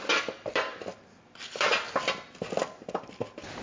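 Oiled carrot and red onion pieces tipped from a stainless-steel bowl onto a parchment-lined baking tray, with a spoon scraping them out of the bowl. The result is a quiet, irregular scatter of soft thuds and light metal scrapes.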